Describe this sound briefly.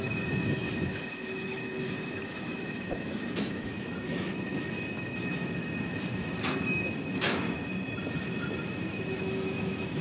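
Freight train of flatcars rolling past, the wheels rumbling on the rails with a steady high-pitched wheel squeal throughout.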